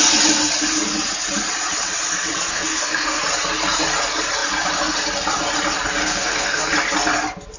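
Kitchen tap running water into a pan, filling it, the rush of water slowly growing quieter. The tap shuts off suddenly about seven seconds in.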